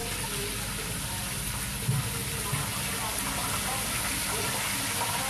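Fish frying in a pan of hot oil on a gas stove: a steady sizzle, with a single knock about one and a half seconds in.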